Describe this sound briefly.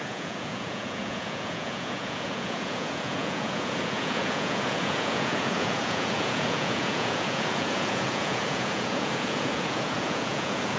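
Loud rushing of a mountain stream close to the microphone, a steady roar of water with no pitch or rhythm.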